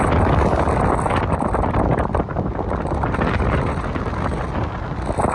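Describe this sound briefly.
Wind buffeting a phone's microphone held out the window of a moving car: a loud, gusting rush.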